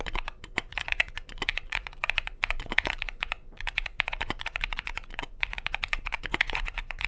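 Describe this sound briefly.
Continuous typing on a GK68XS 65% wireless keyboard with Akko CS Blue tactile switches and Akko ASA keycaps. It is first in stock form, and later has PE foam and StP 5k damping added.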